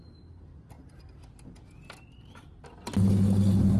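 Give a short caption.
Coin-operated drinking-water vending machine dispensing.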